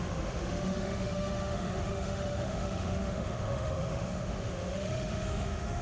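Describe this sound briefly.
Buzzing whine of an FPV racing quadcopter's four Racerstar 2306 2400kv brushless motors on 4S, spinning three-blade 5-inch props, heard from the onboard camera.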